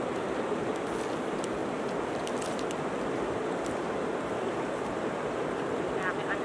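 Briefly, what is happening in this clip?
Steady rushing of a river flowing over stones.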